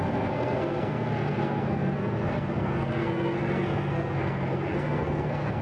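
Several tanks' diesel engines running loud and steady as the tanks drive and manoeuvre, a continuous low engine drone.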